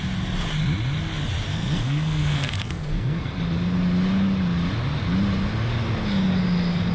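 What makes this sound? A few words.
jet ski engine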